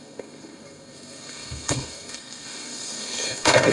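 Handling sounds of a plastic battery-powered soap dispenser: a single sharp click about two seconds in, then a rising rustle and a louder knock near the end as it is picked up. No motor sound comes from it, because one battery is in the wrong way round.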